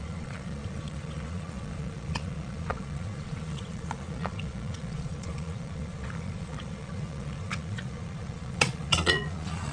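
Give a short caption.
Cuisinart programmable slow cooker's control panel giving short high beeps as its buttons are pressed to set it to low for nine hours.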